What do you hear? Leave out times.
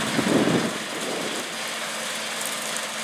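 A John Deere S690 combine harvesting soybeans, its engine and threshing machinery running under load with a steady hum.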